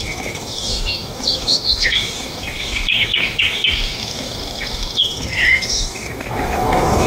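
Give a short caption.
Outdoor birdsong: scattered short chirps and calls from small birds over faint background hiss.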